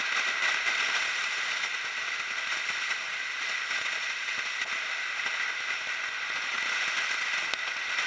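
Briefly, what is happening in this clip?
Ground fountain firework spraying sparks with a steady hiss.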